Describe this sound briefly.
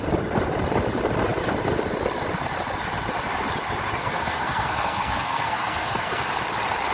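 Farm tractor's diesel engine pulling a stalk shredder through standing cornstalks, with the shredder's rotor running behind it: a steady working rumble.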